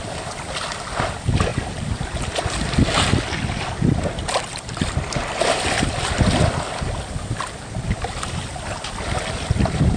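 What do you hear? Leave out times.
Wind buffeting the microphone in uneven gusts over water rushing and splashing along the hull of an HR-31 Monsun sailboat under sail, with no engine running.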